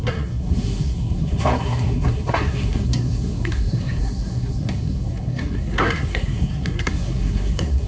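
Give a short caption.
Sparse, irregular light clicks and taps of a screwdriver and wires being worked at the screw terminals of a plastic wall switch, over a low steady hum.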